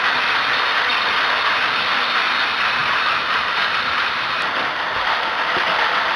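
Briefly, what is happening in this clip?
Battery-powered Plarail toy trains running on blue plastic track: a steady whirr of small motors with rattling wheels on the plastic rails.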